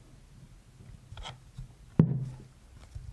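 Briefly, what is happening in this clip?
Irregular clicks, knocks and light metallic rattles from hands working the metal depth limiter on the head of a Parkside PRSA 20-Li A1 cordless rotary cutter, which is switched off.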